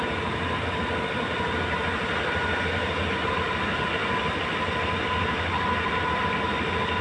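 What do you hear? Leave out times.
Boat engine running steadily on board, a constant droning hum.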